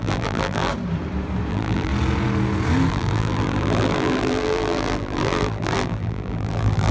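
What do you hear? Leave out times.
Monster truck's supercharged V8 engine revving hard, its pitch rising and falling as the truck drives and jumps.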